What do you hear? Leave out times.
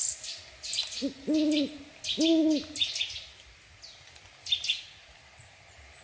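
Forest ambience.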